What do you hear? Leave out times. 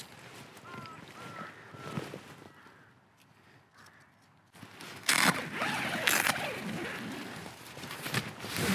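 Footsteps on woodland leaf litter and the handling of a backpacking tent: nylon fabric rustling and metal pegs clicking as it is pegged out and adjusted.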